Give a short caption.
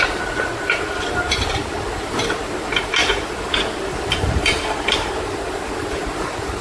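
Small open-end spanner clicking and clinking on the hex nuts of a black sheet-metal clock piece as the nuts are tightened: irregular light metallic taps.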